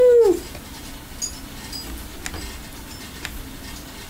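A single short, high vocal cry at the very start, rising and then falling in pitch over about half a second, followed by faint room tone with a few soft clicks.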